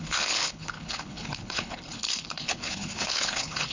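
Small handmade paper envelope being opened by hand, its paper rustling and crinkling as the paper stickers inside are drawn out. There is a louder rasp of paper about half a second in, then a run of small crinkles and taps.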